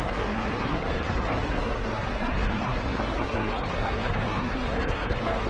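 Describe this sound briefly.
A large waterfall in full flow after heavy rains: a steady, dense rush of falling water with a strong low rumble.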